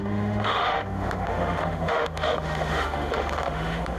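Engine of an off-road 4x4 running steadily as it tows another 4x4 across rough ground; its pitch dips briefly about three seconds in, then comes back up. Irregular close scuffing and rustling noises run over it.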